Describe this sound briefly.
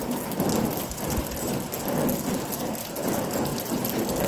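Steady patter of rain, made of many fine ticks.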